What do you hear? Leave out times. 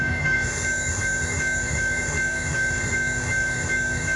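A freight train's boxcars rolling past with a steady rumble of wheels on rail.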